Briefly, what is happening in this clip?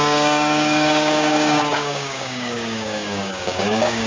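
Vespa scooter engine running on a dynamometer.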